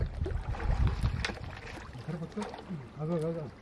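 Water sloshing and splashing with scattered knocks as a hooked fish is played on a rod in shallow water. A little past halfway a voice calls out in a drawn-out, wavering cry.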